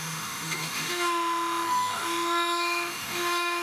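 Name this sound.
rotary tool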